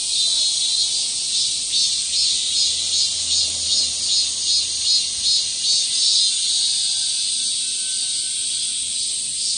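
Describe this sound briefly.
Many cicadas calling together in the trees.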